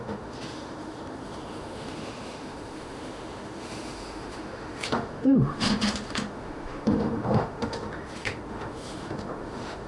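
Masking tape being peeled slowly off paper on a tabletop: a faint hiss near the end, with a few light taps and clicks of handling before it.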